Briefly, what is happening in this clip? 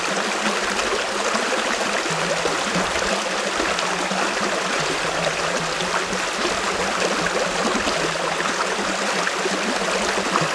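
Steady rushing and trickling of a nearby stream, an even hiss that does not change.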